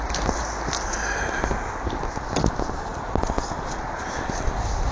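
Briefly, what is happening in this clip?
Footsteps crunching in fresh snow, irregular, with a few louder thumps and clicks of the phone being handled.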